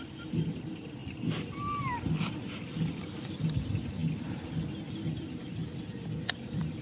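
A young macaque gives one short, squeaky call about one and a half seconds in, its pitch bending down at the end. Near the end there is a single sharp click.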